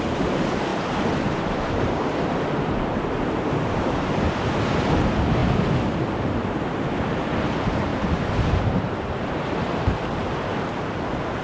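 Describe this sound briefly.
Whitewater rushing steadily through river rapids, heard close up, with wind buffeting the microphone.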